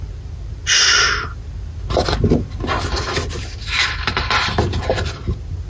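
Large printed paper sheets being handled: a short whoosh about half a second in, then a run of soft rustles and scrapes as the sheets slide past each other.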